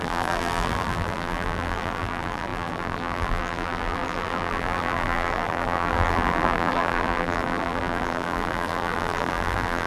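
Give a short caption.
City street ambience: steady traffic noise from cars passing on the road.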